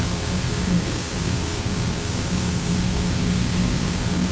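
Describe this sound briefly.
Steady hiss and electrical mains hum.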